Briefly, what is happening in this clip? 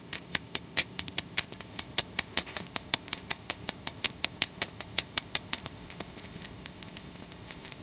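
Knife tip tapping and picking at a brown eggshell to bore a small pressure-relief hole in its top.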